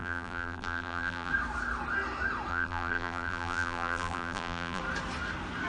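A faint siren warbling, its pitch sweeping quickly up and down over and over, above a steady low hum. Near the end a tinkling tune with ticking begins.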